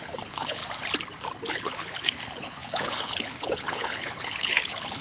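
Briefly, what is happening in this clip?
Kayak paddle strokes in calm river water.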